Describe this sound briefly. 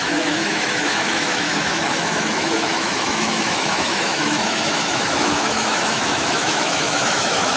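Water pouring from an artificial rock waterfall into a swimming pool.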